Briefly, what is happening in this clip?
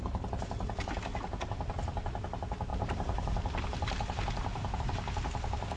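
A small engine runs steadily with a fast, even beat. Occasional sharp knocks and rattles sound over it.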